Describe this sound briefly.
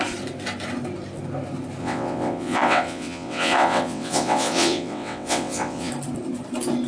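Irregular sharp clicks and knocks of ceramic tiles and tiling tools being handled while setting wall tiles, over a steady low hum.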